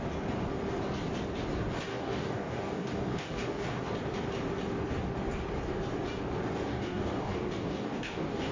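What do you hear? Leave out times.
Whole tuna thudding down a metal chute and splashing one after another into a fish hold full of chilled water. Behind them runs the steady hum and rattling clatter of the deck conveyor machinery.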